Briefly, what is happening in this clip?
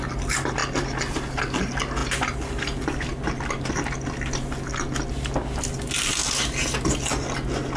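Eating sounds: small mouth and handling clicks.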